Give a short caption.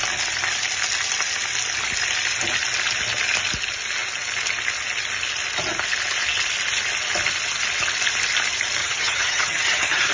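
Cross-cut beef short ribs frying in hot oil in a frying pan: a steady, dense sizzle and crackle as the meat browns, with a few faint ticks.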